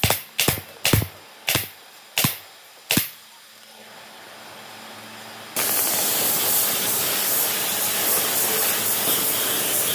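Pneumatic brad nailer firing about eight times, a sharp snap every half second or so, driving brads into the cradle's wooden floor slats. After a short lull, a steady hiss starts suddenly about five and a half seconds in.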